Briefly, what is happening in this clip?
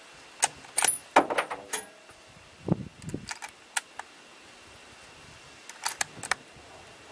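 Handling of the rifle and shooting gear: sharp metallic clicks and rattles in three short clusters.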